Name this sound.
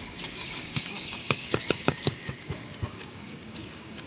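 fire lighting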